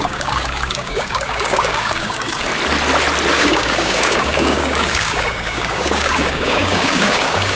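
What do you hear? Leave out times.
Water rushing and splashing along the wooden hull of a small sailing canoe yawl as it runs downwind at nearly 5 knots, the bow wave slapping irregularly.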